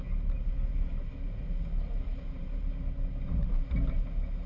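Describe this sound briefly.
Sportfishing boat's engines running underway, a steady low rumble with water rushing past the hull.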